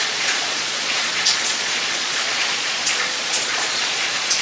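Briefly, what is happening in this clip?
Steady rain falling on woodland trees and foliage: an even hiss, with scattered sharp drips ticking close by throughout.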